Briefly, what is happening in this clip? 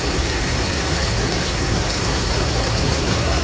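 Boat engine running slowly with a steady low rumble.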